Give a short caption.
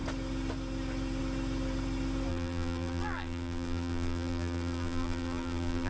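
A vehicle engine running steadily at one even pitch.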